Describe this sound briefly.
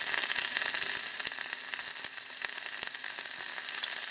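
Cubes of beef searing in hot oil in a cast-iron skillet.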